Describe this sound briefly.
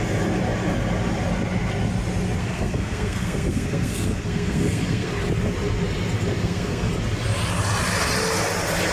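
Vehicle engine running with a steady low drone, heard from inside a moving vehicle's cab.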